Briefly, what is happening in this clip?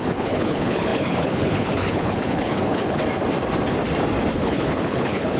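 Freight train's boxcars, gondolas and refrigerator cars rolling past: a loud, steady rumble of wheels on rail with a clickety-clack of the wheels crossing rail joints.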